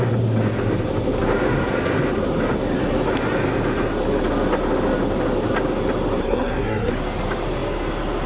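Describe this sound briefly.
Engine and road noise inside the cabin of an MRAP armoured truck driving on a rough dirt road. A steady loud hum whose pitch shifts, with frequent small rattles and knocks from the vehicle's body.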